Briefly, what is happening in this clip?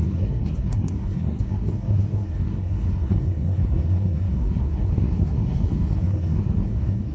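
Car driving slowly on an unpaved gravel lane, heard inside the cabin: a steady low rumble of engine and tyres, with a few faint clicks scattered through it.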